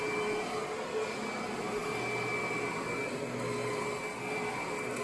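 Kirby upright vacuum cleaner running steadily as it is pushed over carpet, a steady whine over the rush of air.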